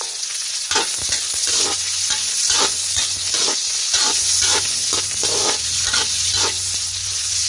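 Sliced red onions sizzling in hot oil in a wok as they are sautéed, a steady frying hiss dotted with irregular crackles.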